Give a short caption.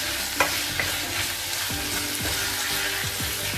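Ham, onion and green bell pepper sizzling in a stainless steel saucepan while a spatula stirs and scrapes against the pan, with a few sharp clicks.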